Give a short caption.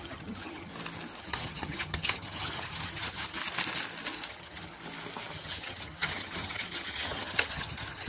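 Plastic courier pouch crinkling and rustling in the hands as a cardboard box is pulled out of it, with many small crackles.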